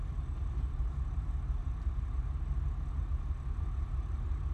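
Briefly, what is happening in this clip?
Twin diesel engines of a motor yacht running steadily at low speed while it manoeuvres clear of its slip, a steady low engine sound with no changes in pitch.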